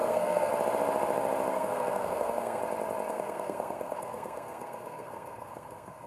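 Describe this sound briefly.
Federal Signal Model 2T electromechanical siren winding down after a growl. Its single tone falls slowly and steadily in pitch as the rotor coasts.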